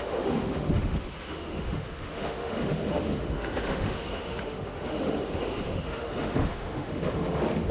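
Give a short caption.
Wind rumbling and buffeting on the microphone, rising and falling.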